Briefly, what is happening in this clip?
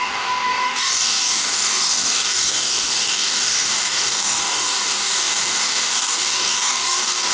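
Motorised circular stone-cutting saw running with a steady whine.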